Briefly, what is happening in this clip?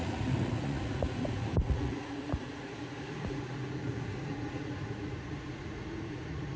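Light rail vehicle's steady electric hum.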